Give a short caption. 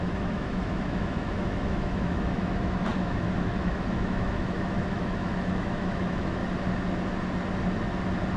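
Toshiba portable air conditioner running: a steady rush of air from its fan over a low hum.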